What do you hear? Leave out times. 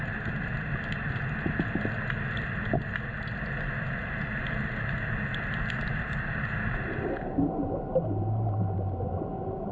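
Underwater ambience heard through a diving camera: a steady rushing, gurgling water noise with a low hum.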